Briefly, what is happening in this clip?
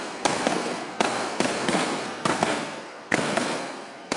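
Aerial fireworks display.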